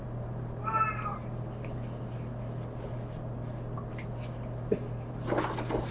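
A house cat meowing once, briefly, about half a second in. A short rustling noise follows near the end.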